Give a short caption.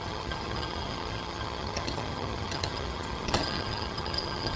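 A few faint computer clicks from mouse and keyboard use.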